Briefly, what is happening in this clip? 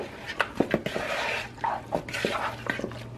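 Raw rabbit pieces being tossed and rubbed by hand in a plastic bowl to work in dry seasoning, making irregular clicks and knocks of meat against the bowl.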